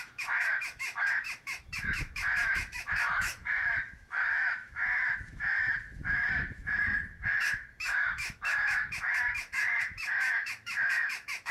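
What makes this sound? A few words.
crow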